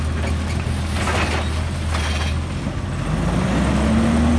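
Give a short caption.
Automated side-loader garbage truck working its route: its engine runs steadily under a series of sharp knocks and clanks from the lift arm and carts.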